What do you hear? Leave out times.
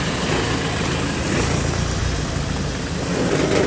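Rain and city traffic on a wet street.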